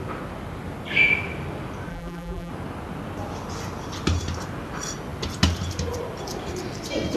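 A bird chirps once, briefly, about a second in. From about four seconds on come soft scattered taps and clicks of a hand working soft biscuit dough in a bowl.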